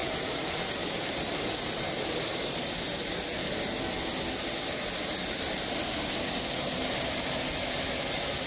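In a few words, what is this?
jet engine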